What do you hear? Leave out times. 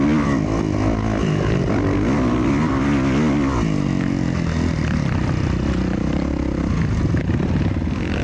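Dirt bike engine running under load on a trail ride, its revs rising and falling as the rider works the throttle.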